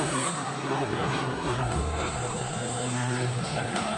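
Steady low rumble of a road vehicle's engine with traffic noise, the rumble growing louder about two seconds in.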